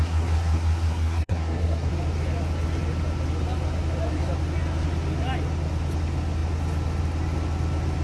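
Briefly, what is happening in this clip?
Fire truck engine running with a steady low drone.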